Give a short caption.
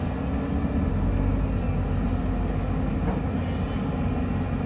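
Hyundai crawler excavator's diesel engine running steadily under load as it works the hillside, with a steady mechanical hum over the engine.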